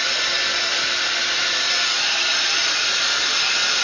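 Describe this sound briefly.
Handheld craft heat gun running steadily: a constant hiss of blowing hot air with a faint motor hum, drying the paint on the tray surface.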